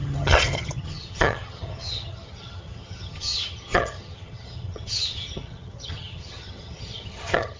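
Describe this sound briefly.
Chef's knife chopping vegetables on a thick wooden cutting board.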